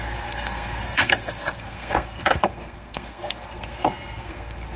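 A few scattered sharp clicks and knocks, about six over several seconds, over a faint steady hum: the handling noise of a handheld camera being moved and reframed under a truck.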